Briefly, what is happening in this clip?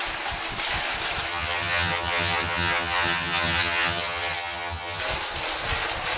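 Small wheels of a rolling suitcase pulled over a tiled floor: a steady rattling rumble with quick, even clicks as the wheels cross the tile joints.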